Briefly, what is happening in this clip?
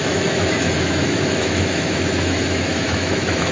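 Heavy quarry machinery running steadily with a humming drone.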